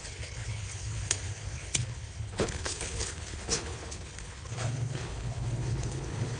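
Chicken feet grilling over charcoal on a wire grill: scattered crackles and sharp clicks as wooden chopsticks knock against the grill and turn the feet, over a steady low rumble that grows louder about four and a half seconds in.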